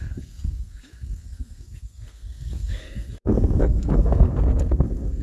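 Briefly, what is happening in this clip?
Wind rumbling on the microphone while walking, with footsteps on a trail.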